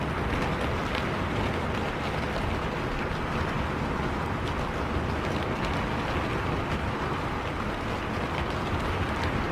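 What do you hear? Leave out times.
Rain falling.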